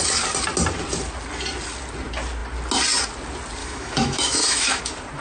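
A spoon knocking and scraping against a cooking pot as rice is spooned in, with scattered light clinks, the sharpest about two and a half seconds in.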